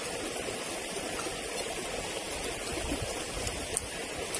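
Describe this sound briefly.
A forest stream running steadily, with a few small clicks over the water noise.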